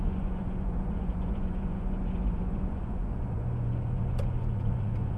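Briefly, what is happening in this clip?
Car driving along a highway, heard from inside the cabin: a steady drone of tyre and engine noise.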